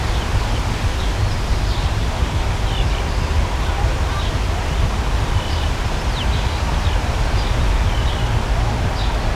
Tempelhofer Feld, Berlin, Deutschland - early evening ambience, at the poplar trees
place revisited in June
(Sony PCM D50, Primo EM172)